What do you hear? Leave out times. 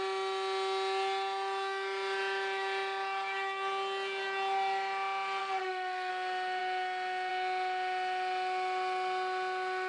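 CNC router spindle whine with a 6 mm end mill milling a light-metal plate.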